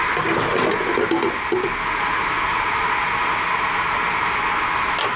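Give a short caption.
A steady hiss with scattered light clicks and knocks of a plastic enclosure and a marker being handled on a tabletop.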